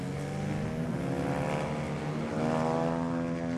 Soundscapes > Other
Supermoto Polish Championship - May 2025 - vol.2 - Racing Circuit "Slomczyn"
bikes, engine, moto, motorbikes, motorcycles, race, racetrack, racing, supermoto, warszawa